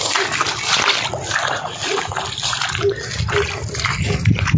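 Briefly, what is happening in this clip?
Footsteps squelching and splashing through wet mud and stubble in a flooded, harvested paddy field, uneven and irregular.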